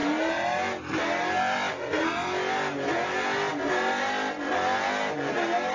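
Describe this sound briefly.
Ford Mustang engine revving hard during a burnout, its pitch climbing and falling again and again while the spinning rear tyres screech.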